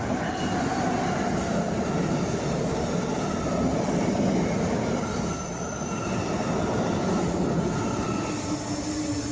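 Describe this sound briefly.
Passenger trains passing close by a station platform.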